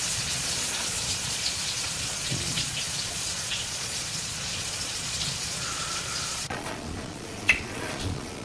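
Fish frying in oil in a pan on a wood-burning stove: a steady sizzling hiss with faint crackles. About six and a half seconds in it cuts off abruptly to a quieter background with a few light clicks and taps from handling food in metal bowls, one sharper click a second later.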